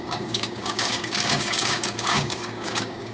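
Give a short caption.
Plastic packet crinkling and rustling in the hands as it is handled over a bowl of raw chicken.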